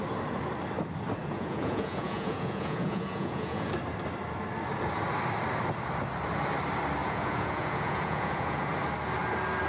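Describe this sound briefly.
KiHa 40 diesel railcar running, heard through an open window: engine, wheel and rail noise with occasional clicks from rail joints.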